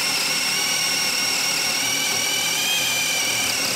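Ryobi P251 brushless cordless hammer drill running at full speed under load, driving a spade bit through a block of wood with a loud, steady high-pitched motor whine. Near the end the bit breaks through and the whine turns cleaner as the load comes off.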